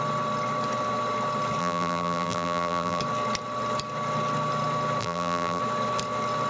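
Metal lathe running slowly, about 70 RPM, turning a pair of meshed 3D-printed plastic bevel gears: a steady motor whine with scattered sharp clicks while a strand of plastic filament is pushed into the gear teeth.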